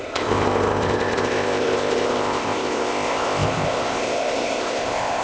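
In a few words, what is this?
motorcycle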